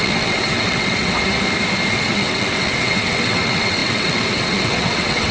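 Heavy machinery running steadily: a constant loud broad rumble and hiss with a thin high whine held on one pitch throughout.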